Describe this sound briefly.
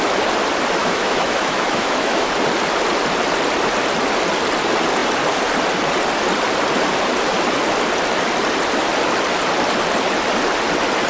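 Mountain stream rushing over boulders and small cascades.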